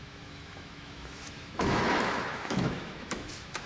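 A car door of a 2014 Chevrolet Impala shutting with a sudden thud about one and a half seconds in, followed by two lighter knocks.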